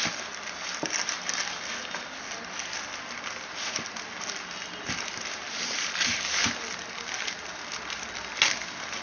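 Plastic bubble mailer being handled and torn open: irregular crinkling and rustling of plastic with scattered crackles, and one sharp crack about eight seconds in.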